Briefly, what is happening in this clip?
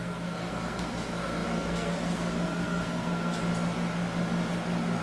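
Steady low mechanical hum of a room air conditioner, with a few faint clicks.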